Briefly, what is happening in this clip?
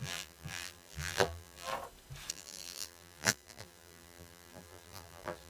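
Irregular light clicks, taps and rubbing as thin resin kit parts and a snap-off craft knife are handled and set down on a cutting mat.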